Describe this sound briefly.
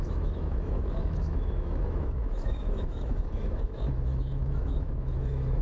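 Car cabin road noise while driving on a wet road: a steady low rumble of engine and tyres.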